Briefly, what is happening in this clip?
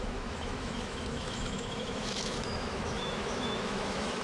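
Honeybees from a freshly installed package colony buzzing steadily in the air and over the open hive box.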